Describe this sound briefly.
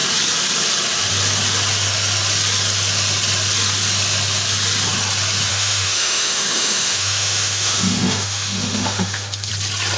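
Water spraying from a hose nozzle onto the wire-mesh element of a diesel engine air cleaner, a steady hiss.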